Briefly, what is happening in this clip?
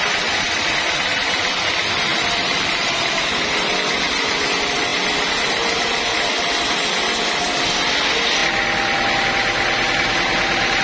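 Band sawmill running: a loud, steady machine noise from the motor and the moving band blade, with faint tones underneath that shift now and then. The sound changes abruptly several times without ever stopping.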